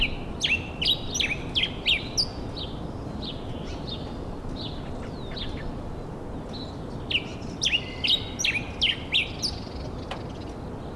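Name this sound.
birds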